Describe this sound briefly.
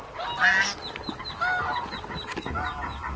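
White domestic geese honking over and over, in short loud calls.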